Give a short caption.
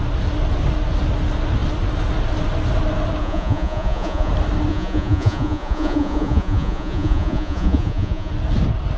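Wind buffeting the microphone of a mountain biker's action camera on a fast downhill run on asphalt.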